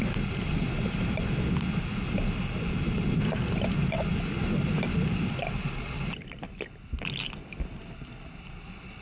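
River current rumbling steadily through an underwater camera, with scattered sharp clicks and ticks. About six seconds in, the upper hiss drops away and the sound becomes quieter.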